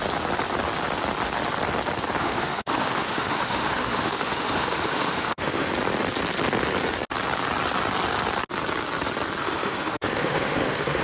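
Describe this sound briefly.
Heavy rain falling steadily and streaming off a house roof. The sound is a dense, even hiss that cuts out for an instant several times.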